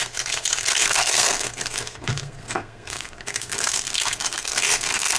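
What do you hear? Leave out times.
Shiny foil wrapper of a Panini Prizm trading-card pack crinkling and tearing as hands pull it open, in irregular rustles and crackles.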